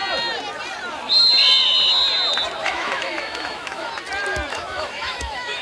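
Spectators in the stands talking and calling out. About a second in, a loud, shrill whistle blast lasts over a second, with a second, lower whistle briefly sounding with it: the referees' whistles ending the play.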